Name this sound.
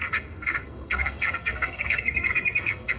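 bird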